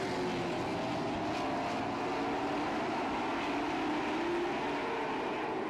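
A field of Outlaw Super Late Model stock cars racing by in a tight pack, their V8 engines sounding together as one loud, steady din with several overlapping, wavering engine notes.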